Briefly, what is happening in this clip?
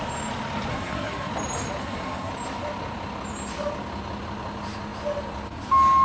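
Front-loader garbage truck engine running as the truck drives up.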